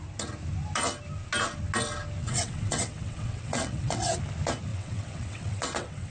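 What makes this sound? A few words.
ladle stirring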